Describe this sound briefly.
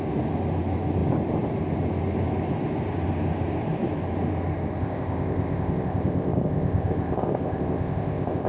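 A passenger vessel's engine running under way: a steady low drone, mixed with water rushing along the hull and wind on the microphone.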